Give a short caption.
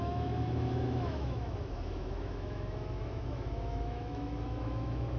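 Solaris Urbino 18 IV articulated bus, DAF diesel engine with Voith Diwa 6 automatic gearbox, idling steadily.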